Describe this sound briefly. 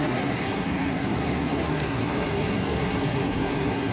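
Passenger coaches of the KA Serayu train rolling past along the platform, their wheels running steadily on the rails.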